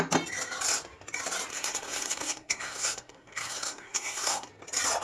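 A flat steel spatula scrapes the bottom and sides of an iron kadai through thick, reduced milk (khoya), in a run of rasping strokes with short pauses between them. The pan is scraped so that the thickening milk does not stick and burn.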